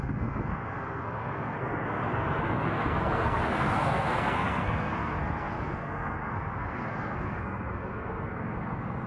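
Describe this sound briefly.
Jet engines of a large wide-body airliner running loud and continuous as it passes, with a steady high whine over the rumble.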